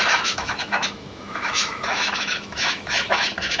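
Stylus scratching on a drawing tablet in short, irregular strokes as words are handwritten, with a brief lull a little after a second in.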